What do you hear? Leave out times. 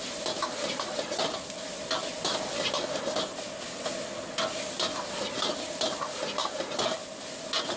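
Metal wok ladle clanking and scraping against a carbon-steel wok in quick, irregular strokes while egg fried rice sizzles steadily over a high gas flame.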